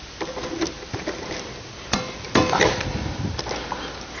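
Scattered clicks and light metal clinks from a razor blade working at heavy-duty zip ties that hold stainless steel poles in a cardboard crate, with a few sharper clicks about two to three seconds in. The blade is getting dull.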